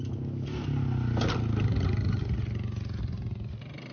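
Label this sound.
ATV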